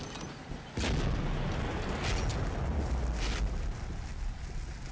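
A sudden deep boom about half a second in, followed by a low rumble that carries on, with a couple of brief hissing swishes over it.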